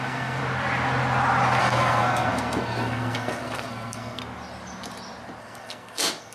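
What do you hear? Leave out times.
Bosch cordless drill driving a screw through a metal electrical box into a wooden post: two short blips of the trigger.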